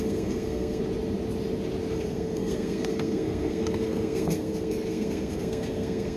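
Cabin noise of an Airbus A320-family airliner taxiing: a steady low rumble from the jet engines with a steady hum over it. A faint knock about four seconds in.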